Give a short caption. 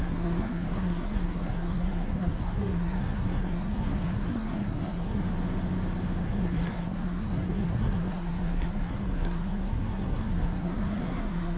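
Kenworth K100 cabover's diesel engine pulling the truck along, heard from inside the cab as a steady low drone with road noise.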